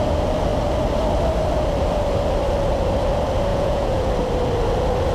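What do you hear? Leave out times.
Motorcycle engine running at highway cruising speed under heavy wind rush.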